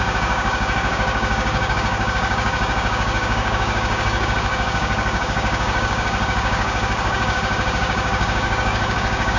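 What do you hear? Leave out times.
Frontier bandsaw sawmill's engine running steadily at idle.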